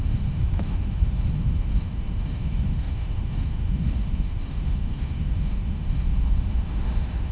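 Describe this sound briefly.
Night insects, crickets, chirping in a chorus.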